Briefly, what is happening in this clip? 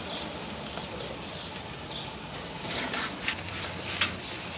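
Corn cobs brushed with butter sauce sizzling on a grill, with scattered pops and crackles.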